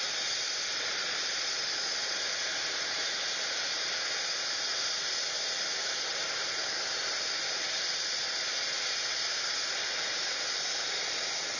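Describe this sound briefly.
Air ambulance helicopter (Eurocopter EC135) running on the ground with its turbines whining and rotor turning: a loud, steady, hiss-like whine.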